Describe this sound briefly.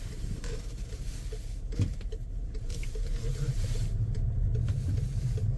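Road noise inside a moving car's cabin: a steady low rumble of engine and tyres.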